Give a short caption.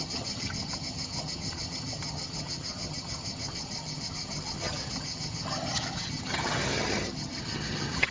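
Steady high-pitched buzzing chorus of cicadas.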